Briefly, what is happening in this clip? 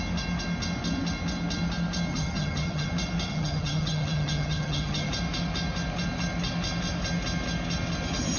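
Diesel locomotive engine running steadily as the locomotive rolls slowly closer, growing gradually louder.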